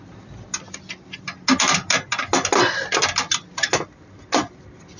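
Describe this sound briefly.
Rapid clicking and rattling from hand work on car parts, in three spells with quieter gaps between them.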